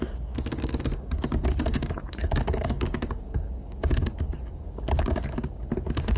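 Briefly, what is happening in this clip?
Typing on a computer keyboard: a quick, irregular run of key clicks in bursts with short pauses.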